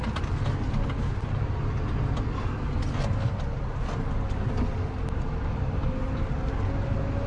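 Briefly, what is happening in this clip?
Large tractor's diesel engine running steadily at about 1500 rpm while driving, heard from inside the cab, with occasional light clicks and rattles.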